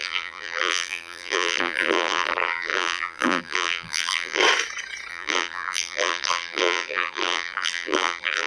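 Close, wet and sticky chewing of ice coated in thick matcha paste and milk powder: squelching and crunching in quick, irregular mouthfuls, several a second.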